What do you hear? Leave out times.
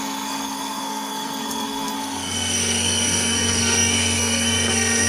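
3D printer running with its stepper motors whining in several steady tones.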